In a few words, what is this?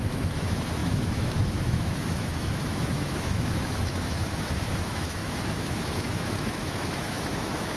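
thunderstorm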